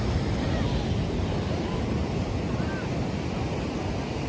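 Steady surf washing onto the beach, with wind buffeting the microphone in a constant low rumble.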